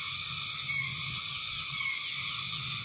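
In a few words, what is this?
frogs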